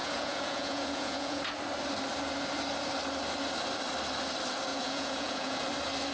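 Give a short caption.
JCB tracked hydraulic excavator running steadily while it digs and lifts soil, its diesel engine and hydraulics giving a constant drone.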